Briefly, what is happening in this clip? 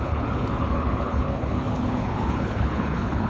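Steady low rumble.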